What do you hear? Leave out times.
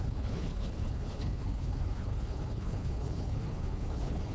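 Steady low rumble of a car heard from inside the cabin while driving on a snow-covered road: engine and tyre noise, with a few faint ticks.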